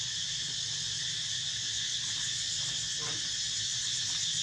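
Steady high-pitched drone of an insect chorus, with a low hum underneath.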